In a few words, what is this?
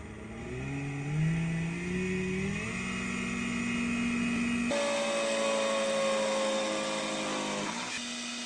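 drill press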